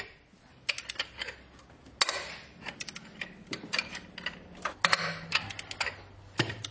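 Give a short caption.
Socket ratchet clicking in quick runs as the alternator mounting bolts are undone, among scattered knocks and clinks of metal tools and parts.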